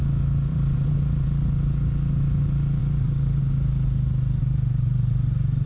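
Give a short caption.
Motorcycle engine running steadily under way, heard from on board the bike.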